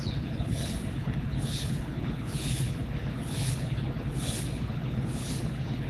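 A steady low engine-like hum, with faint high pulses repeating about once a second.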